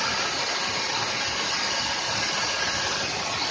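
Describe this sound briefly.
Steady machine noise: a motor running evenly with a faint steady whine over a hiss.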